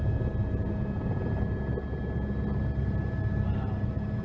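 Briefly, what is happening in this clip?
Helicopter's turbine engine and rotor running steadily, heard from on board: a constant low drone with a steady high whine over it.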